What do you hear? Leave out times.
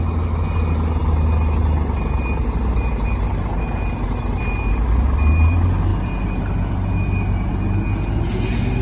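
Scania R540 V8 truck reversing a rodotrem tipper combination.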